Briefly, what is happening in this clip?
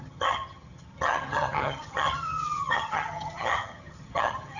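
Siberian husky yipping and barking in a string of sharp calls.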